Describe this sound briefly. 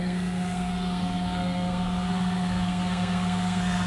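Truck-mounted carpet-cleaning unit's vacuum drawing through an upholstery tool.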